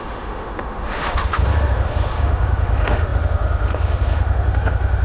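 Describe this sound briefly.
A few light clicks.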